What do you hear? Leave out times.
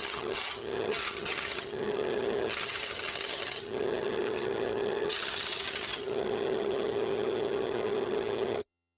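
A power tool running with a steady whine, stopping briefly several times.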